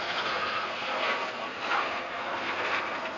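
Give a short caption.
BAC Jet Provost's Armstrong Siddeley Viper turbojet flying past: a loud, steady jet rush with a thin, high whistle that slowly falls in pitch as the aircraft goes by.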